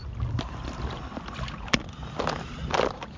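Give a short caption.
Waves lapping at a concrete breakwall and wind rumbling on the microphone.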